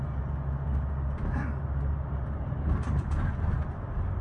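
Scania K320IB bus's diesel engine running steadily under way, heard inside the cabin as a deep drone mixed with road noise. There is a brief knock about two and a half seconds in.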